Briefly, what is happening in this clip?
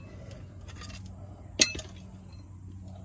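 Two metallic clinks of loose steel tools or parts under a truck, each ringing briefly.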